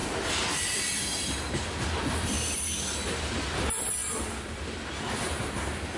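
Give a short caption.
Loaded coal hopper cars of a freight train rolling past close by: steel wheels running on the rails in a loud, continuous noise, with a few brief dips in level.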